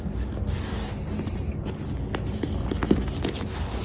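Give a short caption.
Soft rustling and rubbing as self-adhesive leather repair tape and its paper backing are handled and pressed down by hand onto a chair armrest, with a few light clicks.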